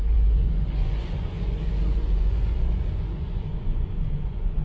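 Steady low rumble of road and engine noise inside the cabin of a moving vehicle.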